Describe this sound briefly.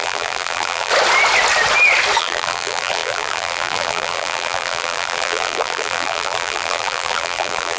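A river running steadily over rocks.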